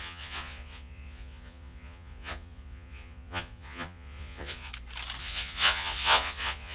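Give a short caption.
Foil trading-card pack wrapper crinkling as it is torn open, and glossy cards flicking and sliding against each other as they are sorted by hand.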